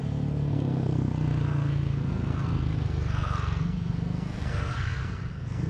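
Motorcycle engine running as it approaches and passes close by, its pitch rising briefly about half a second in.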